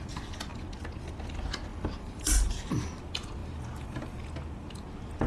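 Spoons scraping and tapping in plastic ice-cream cups: a run of small clicks, with a sharp louder knock about two and a half seconds in and another near the end.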